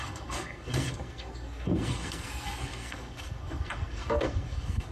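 Things being handled and set down, a few separate light knocks and clicks, the loudest a dull knock about two seconds in.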